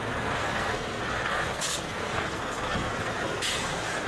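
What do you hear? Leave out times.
Scania V8 truck engine running at low revs.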